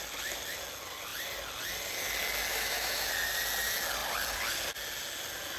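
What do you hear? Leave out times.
Brushless electric motor of a 1/16-scale RC drift car whining, rising and falling in pitch as the throttle is worked while the car drives and drifts on asphalt.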